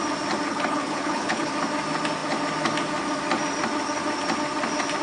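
Canon PIXUS iX6830 inkjet printer running its start-up routine after being switched off, unplugged and powered back on: a steady motor hum with a few faint clicks.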